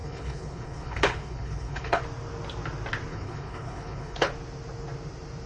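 Light clicks and taps of packaged kitchen supplies (a filter cartridge, a detergent refill pouch, drain nets in an enamel pot) being placed and adjusted by hand in a tray: three sharper taps about a second and a half, two and four seconds in, with a few fainter ticks between, over a faint steady hum.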